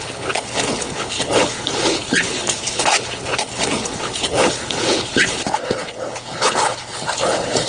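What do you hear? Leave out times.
Chenille wash mitt being sloshed around in a plastic bucket of water, with irregular splashes and dribbles.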